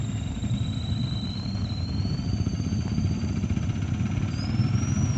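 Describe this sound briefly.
Motorcycles pulling three-wheeled carts running slowly past on a wet road in rain, a steady low rumble with a hiss over it. A thin high whistling tone wavers up and down through most of it.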